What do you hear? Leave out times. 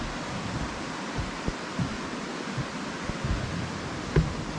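Steady rain falling in forest, a constant even hiss, with a few louder single drops landing close by.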